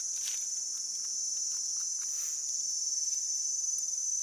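A steady, high-pitched insect chorus drones without a break. A few faint ticks and rustles come near the start.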